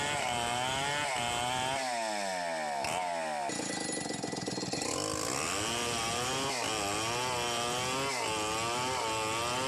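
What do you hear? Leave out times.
Stihl 070 chainsaw, a big two-stroke, running under load as it rips along a log.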